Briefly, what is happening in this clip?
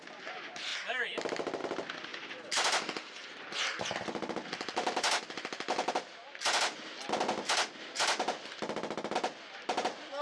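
Belt-fed light machine gun firing full auto in about a dozen short bursts of a few rounds each, with brief pauses between bursts.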